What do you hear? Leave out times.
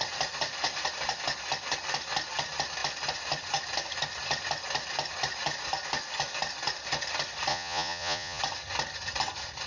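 Unique Art Jazzbo Jim tin wind-up toy running.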